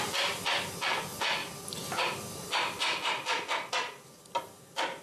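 A gloved hand brushing wood chips and sawdust off a freshly machined log surface in quick, scratchy swipes, about three a second, thinning out near the end.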